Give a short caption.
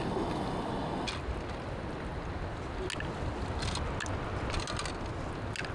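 A spoon tapping and clinking against a stainless steel pot while stirring food on a camp stove: scattered sharp clinks.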